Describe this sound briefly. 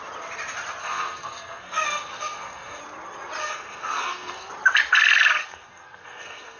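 A pen of quail and other poultry calling: an ongoing mix of short chirps and clucks.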